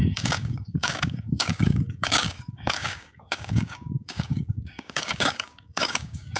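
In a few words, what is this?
hoe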